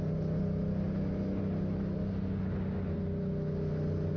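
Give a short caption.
Dirt bike engine running at a steady speed while riding, its even hum holding one pitch, over road and wind noise.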